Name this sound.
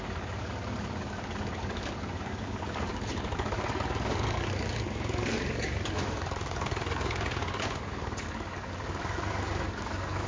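tractor engine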